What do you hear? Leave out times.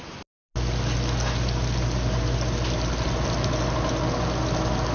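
Chapssal doughnut balls of glutinous rice dough frying in hot oil: a loud, steady sizzle over a low hum. After a cut it drops to a quieter stretch with scattered clicks and taps.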